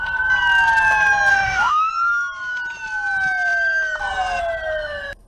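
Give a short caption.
Low, steady vehicle engine and road rumble inside the cab.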